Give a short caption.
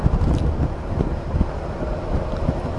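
Honda Forza 350 scooter being ridden at road speed, heard mostly as wind buffeting the microphone, with the engine and tyres running underneath.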